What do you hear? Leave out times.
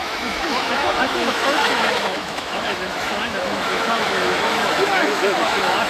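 Shallow river rushing steadily over rocks, with people's voices talking over it.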